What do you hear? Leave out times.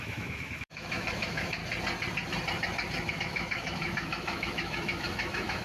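Engine of a small wooden outrigger fishing boat (bangka) running steadily with a fast, even knocking beat.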